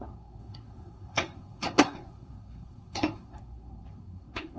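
Socket wrench on a long extension tightening the engine mounting bolts through the blower housing: a few scattered metallic clicks and taps, some close together in pairs, over a faint low hum.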